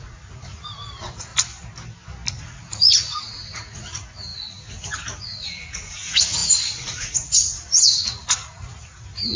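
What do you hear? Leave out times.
Shrill high-pitched animal calls: a string of short chirps, squeaks and whistles, some gliding up or down in pitch.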